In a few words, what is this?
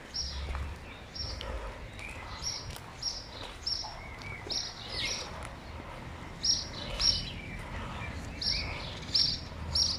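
bird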